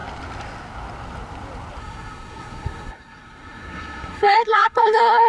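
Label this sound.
human voice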